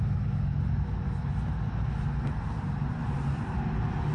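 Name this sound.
motor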